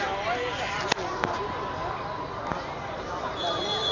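Background chatter of several people's voices, with two sharp knocks a little after a second in and a short, high, steady tone near the end.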